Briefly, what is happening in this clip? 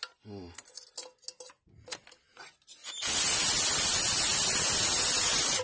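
Aerosol spray can fired through its thin straw at a bolt hole in the timing cover.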